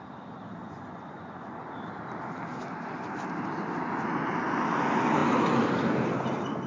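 A road vehicle passing by: its noise builds gradually over about six seconds, peaks, then fades away.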